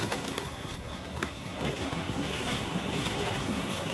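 Snowdog tracked snow machine running under way, its engine and track rumbling as it tows a sled over snow and ice, with wind buffeting the microphone. The rumble grows louder about two seconds in.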